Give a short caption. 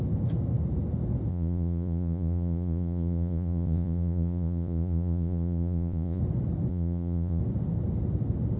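Steady low rumble of a jet airliner's engines heard inside the passenger cabin.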